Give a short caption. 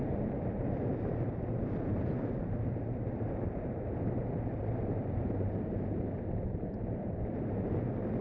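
Wind rushing over an action camera's microphone in paragliding flight: a loud, steady, low noise with no let-up.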